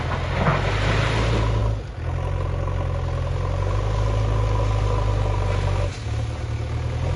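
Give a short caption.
Diesel engine of a JCB backhoe loader running under working load, its revs stepping up and down several times.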